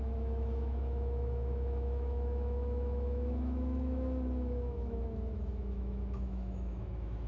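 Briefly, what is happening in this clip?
2006 Orion VII transit bus running while stopped, a steady low engine drone.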